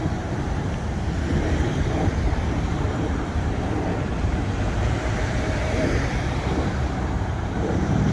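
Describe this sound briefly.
Road traffic driving past: cars and pickup trucks crossing the tracks.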